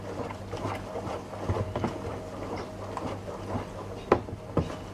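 A wooden spatula stirring foamy homemade dishwashing liquid in a plastic basin: swishing and sloshing with irregular knocks of the spatula against the basin, the sharpest ones in the last second or so. The stirring dissolves the thick N70 surfactant into the warm water.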